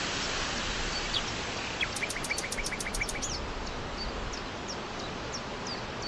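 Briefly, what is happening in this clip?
Outdoor birds chirping over a steady hiss of outdoor background noise.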